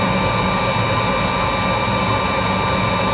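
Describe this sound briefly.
Ventilation fan running steadily: an even hiss with a low hum and a few steady high whining tones.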